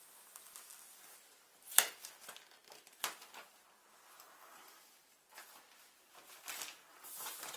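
Scissors cutting plastic film packaging, with a few sharp snips, the loudest about one and a half seconds in. Near the end comes a stretch of crinkling as the plastic wrap is pulled back.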